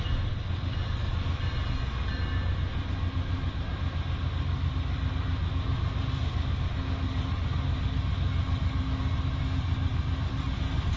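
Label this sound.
diesel locomotive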